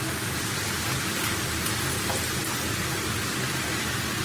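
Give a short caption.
Potato fries deep-frying in hot oil in a metal wok, a steady sizzle, with a couple of light clicks from the metal utensils touching the pan.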